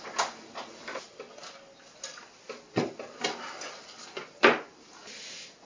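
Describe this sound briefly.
Hand tools clinking and knocking against a leaded stained-glass panel on a workbench: irregular sharp clicks and taps.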